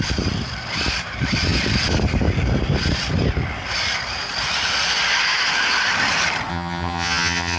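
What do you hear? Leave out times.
Toy remote-control monster truck driving over snow, its motor and gears whirring steadily with small rises and falls in pitch as it runs.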